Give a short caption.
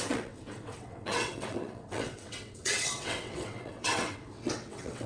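Kitchen dishes and utensils clattering as they are handled on a counter: a string of irregular clinks and knocks.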